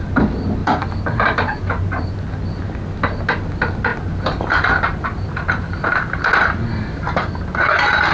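Metal hand tools clinking and knocking against a mobility scooter's rear frame, a dozen or so separate sharp clicks, then a dense rattle of rapid clicks near the end.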